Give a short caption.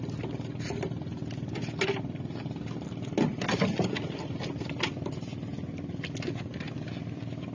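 Steady low hum of a small boat engine running, with occasional knocks and clatter from gear being handled against the boat's wooden hull.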